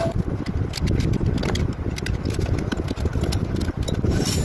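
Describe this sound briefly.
Scattered sharp clicks and brief scrapes from cutting and handling an electrical wire with a small hand tool, over a steady low rumble.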